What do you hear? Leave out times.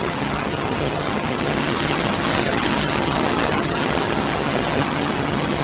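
Sea surf breaking and washing up a beach in a rough sea: a steady rushing of waves.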